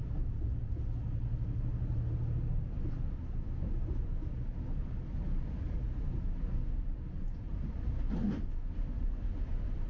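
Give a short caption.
Steady rumble of a moving city bus, engine and road noise heard from inside the cabin.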